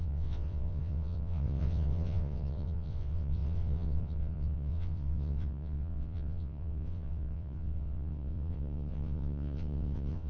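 Truck's diesel engine running steadily while driving, with tyre and road noise, heard from inside the cab. A few faint clicks sound over the drone.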